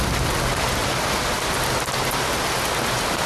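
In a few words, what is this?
thunderstorm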